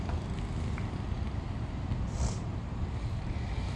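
Steady rumble of road traffic, with a brief high hiss about two and a half seconds in.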